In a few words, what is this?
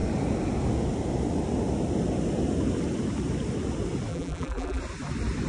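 ocean waves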